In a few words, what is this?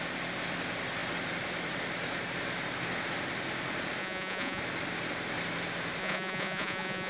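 drill rig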